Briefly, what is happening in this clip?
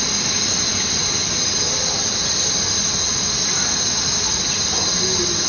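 Steady high-pitched trilling of crickets.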